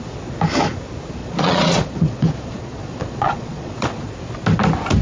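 Clear acrylic ruler shifted and pressed on a cutting mat, and a rotary cutter run along it through the tea towel fabric. Short scrapes and clicks, with one longer rasping scrape about a second in.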